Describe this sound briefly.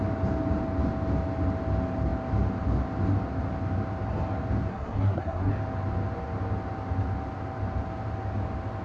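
MTR M-Train electric multiple unit heard from inside the carriage as it brakes into a station: the low running rumble of the wheels fades steadily as the train slows, under a constant high-pitched whine.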